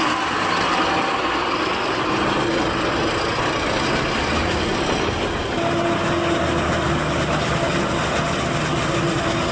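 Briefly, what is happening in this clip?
Large farm diesel engines running, tractors pulling forage wagons and a forage harvester at work in a maize harvest.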